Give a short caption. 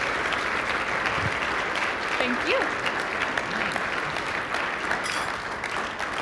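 Large audience applauding steadily, a standing ovation after a speech.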